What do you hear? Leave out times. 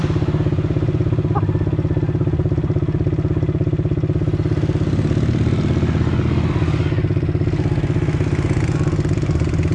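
A motor vehicle's engine running steadily under way.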